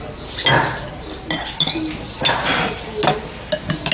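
Metal spoons clinking and scraping against porcelain plates and a serving bowl as people eat: about half a dozen irregular sharp clinks, some with a short ring.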